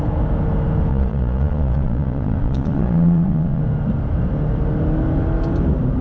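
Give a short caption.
McLaren 570GT's twin-turbo V8, heard from inside the cabin, accelerating hard.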